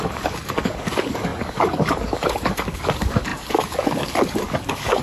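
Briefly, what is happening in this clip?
Horse hooves walking through a shallow, rocky creek: an uneven run of splashes and hoof clops on stones.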